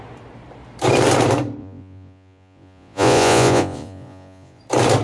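Cordless impact driver hammering in four short bursts on the wash basket's hub nut, each burst a rapid run of strikes.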